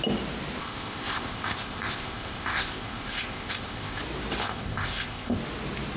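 Small wooden spatula scraping crab and chili pieces out of a miniature metal wok into a small glass dish: a sharp knock just after the start, then a series of short scrapes.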